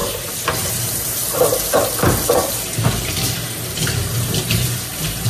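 Kitchen tap running into a stainless-steel sink as plastic food containers are rinsed under the stream. There are a few light knocks of dishes being handled about one and a half to two and a half seconds in.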